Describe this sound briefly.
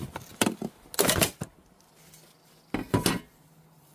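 Hard plastic knocks, clicks and scrapes as a removed EVAP charcoal canister is handled and pried apart with a screwdriver on a plastic tote lid. The knocks come irregularly.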